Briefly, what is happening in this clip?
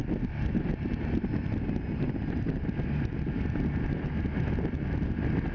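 Can-Am Commander 1000 side-by-side's V-twin engine running steadily at cruising speed, heard from the cab, with gravel road noise and wind buffeting the microphone.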